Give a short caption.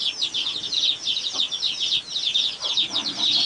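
A brood of chicks peeping without pause.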